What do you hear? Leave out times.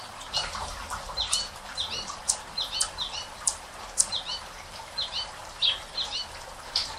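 A small bird chirping repeatedly.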